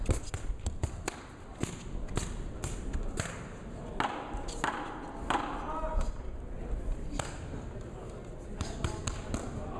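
Irregular sharp smacks and thuds of boxing punches landing, a dozen or so spread unevenly, over a steady murmur of arena voices.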